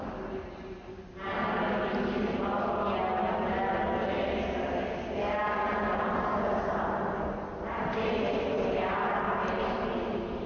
Catania, IT, San Benedetto - Nuns praying
The perpetual prayers to the Blessed Sacrament of the Benedictine nuns of San Benedetto.
Tascam RD-2d, internal mics.
Sicily, Italy, 23 February, 13:00